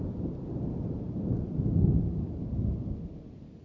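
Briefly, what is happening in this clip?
Wind buffeting an outdoor microphone: a low, gusty rumble with no steady tone.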